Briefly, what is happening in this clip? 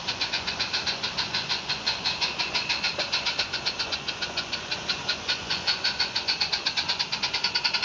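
Exhaust of a Roundhouse Jack type 0-4-0 live-steam garden railway locomotive, chuffing in a fast, even beat as it works a train of wagons.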